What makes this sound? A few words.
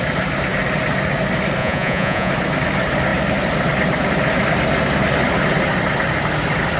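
truck engine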